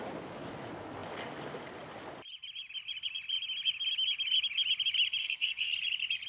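A soft, even hiss. About two and a half seconds in it cuts suddenly to a dense chorus of many birds calling at once, a steady, high chattering that is louder than the hiss.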